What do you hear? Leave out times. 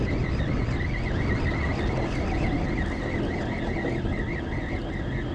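Fishing reel being wound in as a hooked fish is brought up, with a whirring that wavers in pitch in a steady rhythm, over constant wind and water noise.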